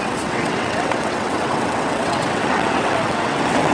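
Steady street traffic noise as a car drives slowly past close by, with faint voices in the background.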